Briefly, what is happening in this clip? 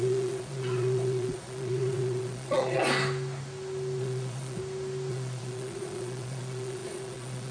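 A large meditation bell ringing on, its low tone pulsing gently and slowly dying away.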